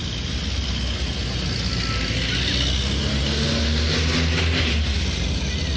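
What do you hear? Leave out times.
Vintage Soviet cars and army jeeps driving past one after another, each engine rising in pitch as it pulls away, several times over. A crowd of onlookers chatters alongside.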